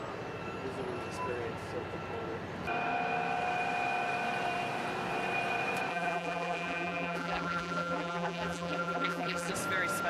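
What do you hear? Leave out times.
Heavy machinery engine running steadily, with a high whine over it that shifts pitch a few times.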